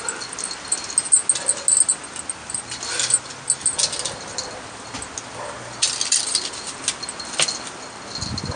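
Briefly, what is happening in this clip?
Two kittens at play: scattered light clicks and metallic jingling.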